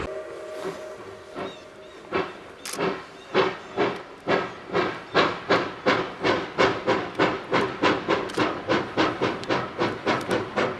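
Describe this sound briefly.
Steam locomotive hauling a freight train under hard load.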